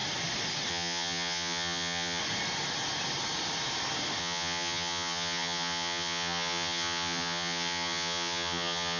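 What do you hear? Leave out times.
Large vertical log band saw running, its blade ripping lengthwise through a log as it is fed along the table: a loud, steady sawing hiss over the machine's running noise.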